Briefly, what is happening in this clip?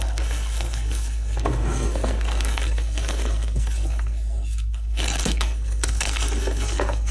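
Hands crushing and crumbling soft gym chalk chunks coated in corn starch and holi powder: continuous soft crunching and crackling of the breaking chalk and squeezed powder.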